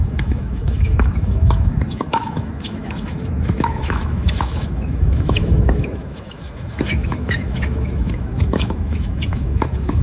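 Pickleball paddles striking the hard plastic ball in a rally: a run of sharp pops at irregular spacing, over a low rumble.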